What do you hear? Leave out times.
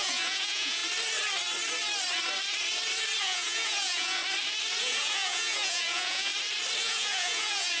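F2C team-race model aircraft's small diesel engines running flat out as the models circle on their control lines. The high whine rises and falls in pitch steadily as each model sweeps past.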